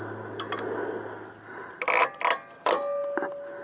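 Metal clinks: three sharp knocks a few tenths of a second apart about two seconds in, the last one ringing on briefly, as of metal tools or brake parts knocking together. A low steady hum runs under the first half and stops just before the knocks.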